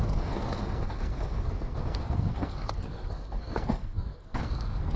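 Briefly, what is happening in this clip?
Wind rushing over a GoPro action camera's microphone on a downhill mountain bike ridden fast, with tyres running over dirt and the bike rattling and knocking over rough ground.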